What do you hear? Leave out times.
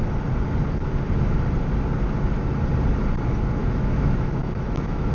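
Kenworth prime mover's diesel engine running steadily under load while hauling a triple road train, with even road and tyre noise.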